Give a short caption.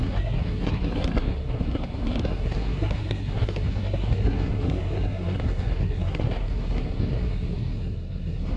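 BMW R1200GS boxer-twin engine running under way, with heavy wind rush on the microphone.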